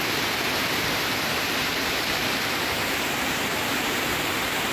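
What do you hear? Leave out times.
Fast-flowing floodwater rushing down a street and splashing around obstacles, a steady unbroken wash of water noise.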